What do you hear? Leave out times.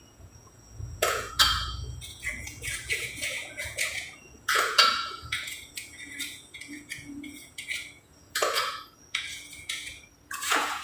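Short scraping and knocking handling sounds, about a dozen spread irregularly, as blue PVC pipe pieces are handled and their ends brushed with solvent cement.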